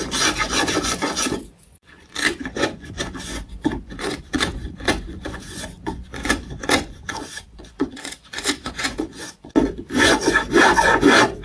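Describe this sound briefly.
A small hand-held blade shaving wood in quick, repeated strokes with short pauses, paring down the oversized wooden deck edge of a scale-model kayak to fair it in.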